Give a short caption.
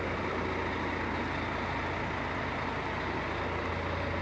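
Scania R420 truck's six-cylinder diesel engine idling steadily, with bursts of compressed air hissing from its air system.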